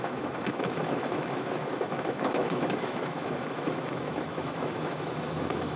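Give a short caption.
Steady rain with thunder.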